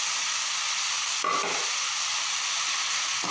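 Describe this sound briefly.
Chopped onions and vegetables sizzling steadily in oil in a pressure pan as wheat rava is added.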